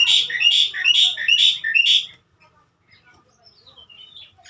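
Javan myna calling a quick run of about six repeated notes, which stops a little over two seconds in.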